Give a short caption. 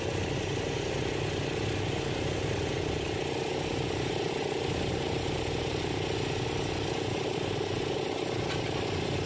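Homemade powered post driver hammering a wooden dock piling down, a continuous rapid pounding that does not let up, with an engine running steadily underneath.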